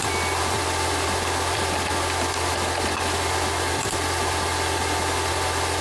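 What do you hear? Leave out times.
Scattered, irregular clicks of computer keyboard keys, over a steady low electrical hum and hiss.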